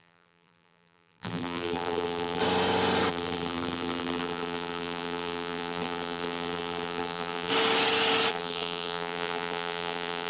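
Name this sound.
vacuum cleaner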